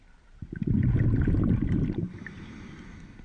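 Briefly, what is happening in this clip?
A snorkeler breathing through a snorkel, muffled through the water and the camera housing.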